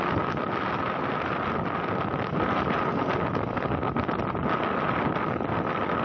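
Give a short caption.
Motorcycle under way: its engine running steadily under heavy wind rush on the microphone, with a steady thin whine on top.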